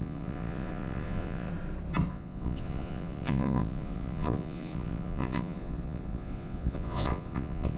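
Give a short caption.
Kitchen knife chopping peeled garlic cloves on a plastic cutting board.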